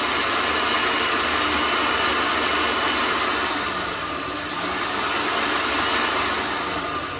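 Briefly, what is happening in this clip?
Electric mixer running at speed, beating an all-in-one cake mixture.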